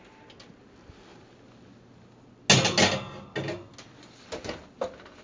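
A short beep at the start, then a loud metallic clatter about two and a half seconds in with a few softer knocks after it: an oven door and a baking pan of buns being handled to check whether they are done.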